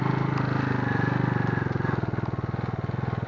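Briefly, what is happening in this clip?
Junak M12 motorcycle engine running while riding a forest dirt trail, its note rising and falling with the throttle and dropping briefly several times.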